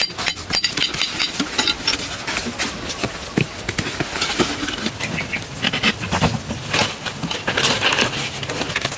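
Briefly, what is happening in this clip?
Hand hammering during stone-and-wood building work.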